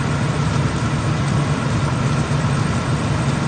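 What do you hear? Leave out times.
Steady low mechanical hum, unchanging throughout, with a few faint sharp clicks.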